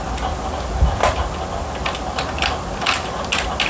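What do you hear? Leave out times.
Computer keyboard keys clicking as a baby's hand bangs and presses them, in irregular scattered clicks, a few louder than the rest.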